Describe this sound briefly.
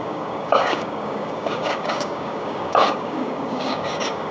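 Kitchen knife slicing raw bonito on a wooden cutting board.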